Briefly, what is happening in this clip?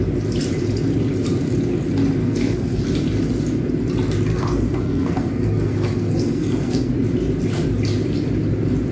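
Tap water running steadily into a basin, the stream splashing over a cat's wet fur as it is washed, with scattered small splashes and clicks.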